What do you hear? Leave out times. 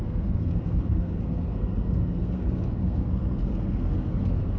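Steady low rumbling noise.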